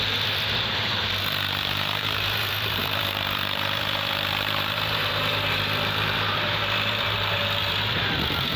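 Eicher 333 tractor's three-cylinder diesel engine running steadily and hard under a heavy load, pulling a loaded soil trolley through soft dirt.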